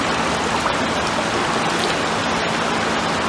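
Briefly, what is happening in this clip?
Shallow river water running over rocks, a steady rushing, with a faint low hum underneath.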